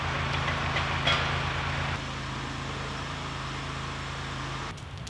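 A vehicle engine running with a steady low hum and a regular low pulse, cutting off about four and a half seconds in, with a couple of sharp clicks after it.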